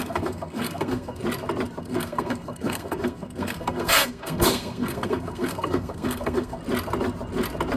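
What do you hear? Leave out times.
12 HP Witte hit-and-miss engine running on its own, now running after long storage.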